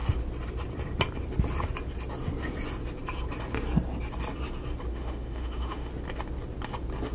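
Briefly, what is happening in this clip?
Small clicks, taps and scrapes of hands working laser-cut plywood model pieces and a rubber O-ring.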